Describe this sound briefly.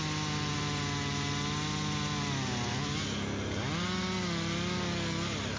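A Stihl top-handle chainsaw revving up and down in short blips over a steady engine drone.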